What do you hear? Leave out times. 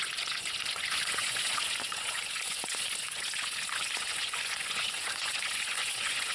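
Campfire crackling under a cast-iron skillet, with a thin high tone in the background.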